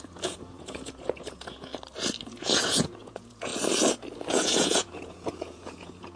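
Close-up bites and chewing of crispy fried chicken, a string of crunches with the loudest three a little past the middle.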